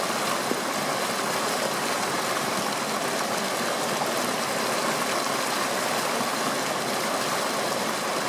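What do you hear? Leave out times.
Small waterfall.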